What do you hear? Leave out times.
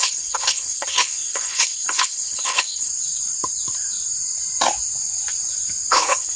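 Steady, high-pitched chirring of insects such as crickets.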